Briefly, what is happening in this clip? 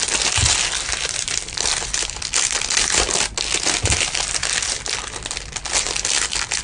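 Foil trading-card pack wrappers being torn open and crinkled by hand: irregular crackling and rustling.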